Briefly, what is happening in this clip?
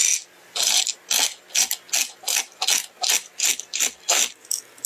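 Knife chopping roasted pistachios on a wooden cutting board.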